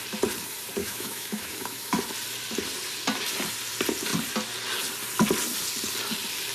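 Bone-in beef pieces sizzling as they fry in oil and spices in an Instant Pot's stainless steel inner pot, with irregular knocks and scrapes of a wooden spoon stirring them against the pot. This is the bhuna stage, frying the meat and masala to drive off the raw smell.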